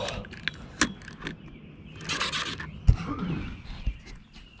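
Handling noise close to the microphone: scattered sharp clicks and knocks, with brief rustling hisses at the start and about halfway through.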